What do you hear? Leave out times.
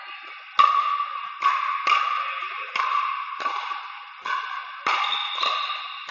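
Pickleball paddles striking a hard plastic outdoor ball in rallies, sharp irregular pops that ring on in a large indoor hall, over a murmur of voices.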